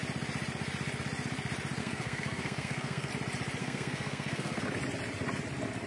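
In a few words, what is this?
boat motor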